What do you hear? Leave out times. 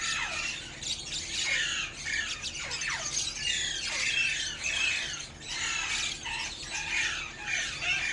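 Many caged parrots, Alexandrine parakeets among them, calling at once: a continuous chorus of overlapping high-pitched squawks and chirps, many of the short calls falling in pitch.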